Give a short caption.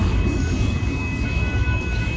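Freight train of autorack cars rolling slowly past, a continuous low rumble with thin, steady high-pitched tones ringing over it.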